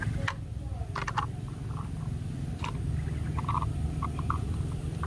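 Plastic toy train cars being handled and coupled, giving a scatter of light plastic clicks and taps over a steady low rumble, with one sharper click about half a second in.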